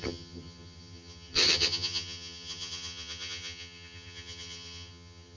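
A single sharp shot from a spring-powered bolt-action airsoft sniper rifle (an upgraded WELL MB01, L96 type) about one and a half seconds in. A fast rattle of clicks follows and fades out about three seconds later.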